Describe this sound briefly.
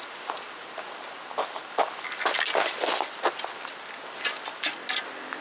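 Footsteps on a bark-chip path, with scattered clicks, knocks and rustles of wooden garden canes and netting being carried and handled.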